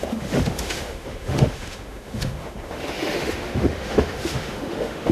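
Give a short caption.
Small waves slapping against the hull of a small rigid-inflatable boat in irregular knocks, with wind on the microphone.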